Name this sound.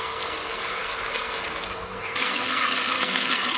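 pouring water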